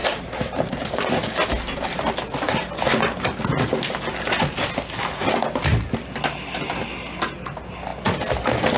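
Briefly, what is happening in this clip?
Trading-card boxes and foil packs being handled and set down on a padded table mat: irregular taps, knocks and light crinkles of cardboard and wrappers.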